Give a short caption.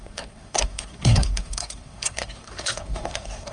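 Irregular small clicks and ticks of a Sony WM-EX900 cassette Walkman's thin middle frame being worked loose from the body by hand.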